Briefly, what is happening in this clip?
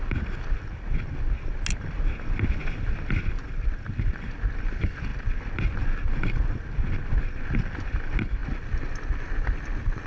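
Fatbike riding over packed snow.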